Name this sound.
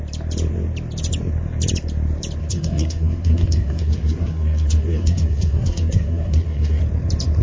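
hummingbird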